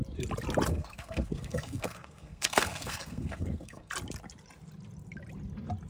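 Water splashing and sloshing in a boat's livewell as a hand handles a trout and the fish stirs the water, in irregular splashes with a louder one near the middle.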